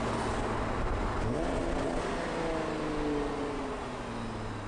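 Modified Nissan GT-R R35's twin-turbo V6 running through an aftermarket titanium exhaust, with a quick rev blip about one and a half seconds in, then the revs falling away slowly.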